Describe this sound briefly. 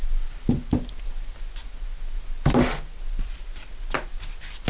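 Weights and wooden blocks being lifted off a glued leather wallet and set down on a workbench.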